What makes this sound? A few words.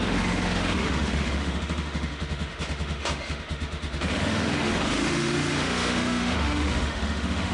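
ATV engine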